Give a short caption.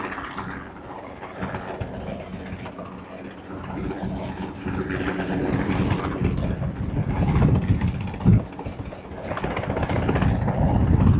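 Helicopter hovering overhead with a load on a long line.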